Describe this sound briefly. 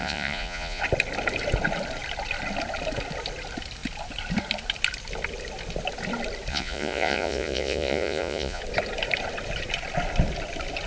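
Underwater ambience picked up by a submerged waterproof camera: a muffled, steady wash of moving water, with scattered small clicks and knocks.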